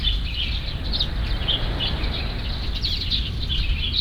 澎湖軍人公靈祠, Huxi Township - In the plaza
In the plaza, Birds singing, Sound of the waves, There mower noise nearby
Penghu County, Husi Township, 澎20鄉道, 21 October 2014